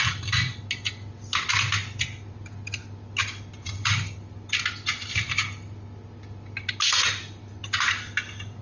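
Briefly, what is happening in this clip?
Plastic housing of a washing machine control board being pried open by hand: irregular clicks, snaps and scrapes as the clips release and the cover is worked off.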